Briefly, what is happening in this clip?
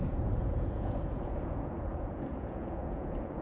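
Boat motor running steadily.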